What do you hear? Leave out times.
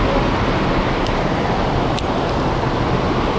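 Steady rushing of a shallow stream rapid, water running fast over rocks.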